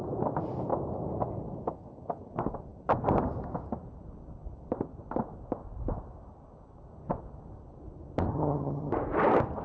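Gunfire in a street battle: irregular single shots and short bursts cracking out, thickest about two and a half seconds in and again near the end.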